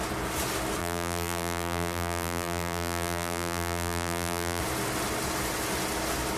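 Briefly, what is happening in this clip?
A slice of pork steadily sizzling in a stainless steel frying pan, an even crackling hiss that does not change, over a constant low hum.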